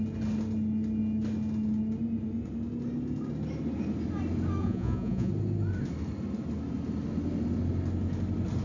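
Bus engine drone heard from inside the passenger cabin while the bus drives along, a steady low hum whose pitch shifts about halfway through.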